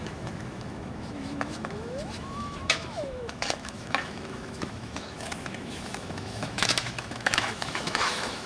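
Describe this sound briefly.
Outdoor roller hockey: sharp clacks of sticks hitting the ball and each other, over a steady low rumble of inline skate wheels on the asphalt court.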